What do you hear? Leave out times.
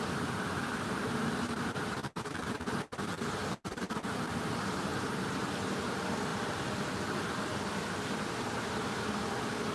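Perodua Myvi 1.5 with a bolt-on turbo idling steadily on a chassis dyno, heard as a constant rushing hiss with no revving.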